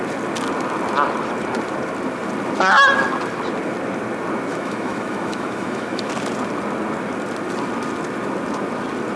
Roy H. Park School of Communications, Ithaca, NY, USA - Geese on ice
Geese walking on ice whilst pecking the ground for food. Constant HVAC drone is audible, along with occasional goose honks, wing flapping, truck sounds and human voices.
Recorded with a Sennheiser ME 66
Tompkins County, New York, United States, February 2021